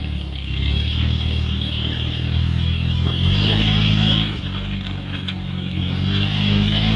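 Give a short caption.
Car engine heard from inside the cabin of an enduro race car.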